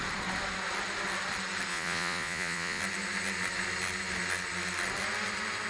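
Octocopter's eight electric motors and propellers whirring steadily, heard close up from a camera mounted on the frame as it lifts off the grass.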